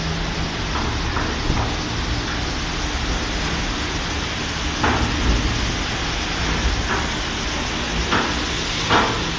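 Ceccato Antares gantry car wash running, its rotating brushes and water spray scrubbing a car with a steady noise over a low hum, broken by a few brief louder thumps.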